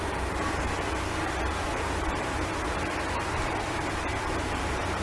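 Steady background hiss with a low hum and no distinct events.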